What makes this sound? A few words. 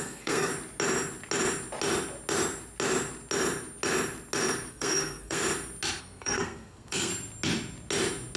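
hammer on anvil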